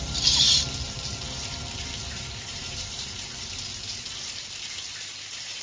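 Shower water running steadily, with a short sharp swish about half a second in as the shower curtain is pulled open.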